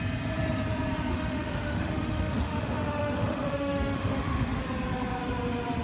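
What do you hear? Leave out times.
DB Class 425 electric multiple unit passing at close range: the whine of its traction equipment sounds in several tones that fall slowly and steadily in pitch as the train slows, over the rumble of its wheels on the rails.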